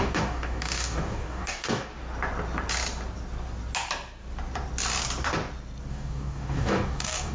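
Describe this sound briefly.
Hand ratchet clicking in repeated runs as bolts are run down on a 5L40E transmission valve body, over a low steady hum.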